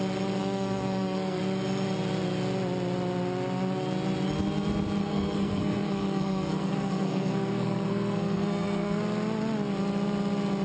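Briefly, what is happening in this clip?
DJI Phantom 2 quadcopter's four electric motors and propellers humming steadily, heard from the camera mounted on the drone itself. The pitch drifts up and down as the drone manoeuvres, with a couple of rushes of air noise.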